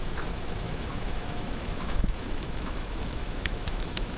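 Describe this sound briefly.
Wind buffeting the microphone: a loud, uneven rushing noise with a heavy rumble, swelling and easing, with a few faint clicks.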